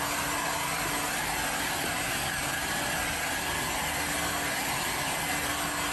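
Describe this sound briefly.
Electric heat gun running steadily, a constant rush of blown air with a low motor hum, as it dries freshly applied wood stain.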